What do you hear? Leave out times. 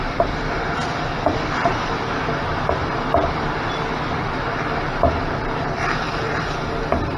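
Wooden spoon stirring onion and garlic sautéing in oil in a stainless steel frying pan: a faint steady sizzle with irregular light knocks of the spoon against the pan.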